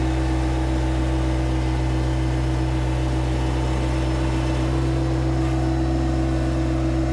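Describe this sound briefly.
Yanmar compact tractor's diesel engine running at a steady speed.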